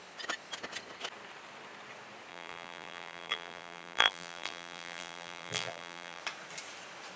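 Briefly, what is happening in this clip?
Metal clinks and knocks as parts and tools are handled on a rusted old diesel engine block being taken apart.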